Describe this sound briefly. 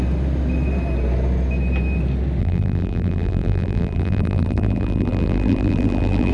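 Kubota SVL 90-2 compact track loader's diesel engine running steadily under load while the machine works dirt, with its backup alarm sounding in two runs of about five beeps each as it reverses.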